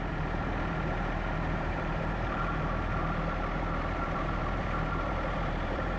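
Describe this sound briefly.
Steady diesel engine drone of a Godwin pump pumping floodwater.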